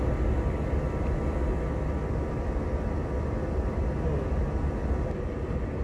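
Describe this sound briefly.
Steady cabin noise of a jet airliner climbing shortly after takeoff.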